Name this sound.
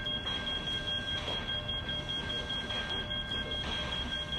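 crossing bell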